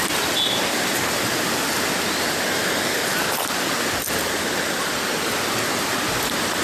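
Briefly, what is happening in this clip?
Steady rushing noise of flowing river water, with a few sharp clicks of pebbles knocking together.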